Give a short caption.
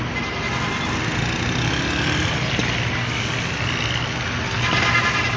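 Small motorcycle engine running at a distance, a steady low hum.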